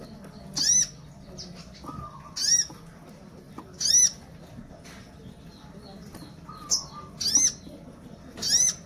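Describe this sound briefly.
Caged brown-throated sunbird (kolibri sogon) calling to others of its kind.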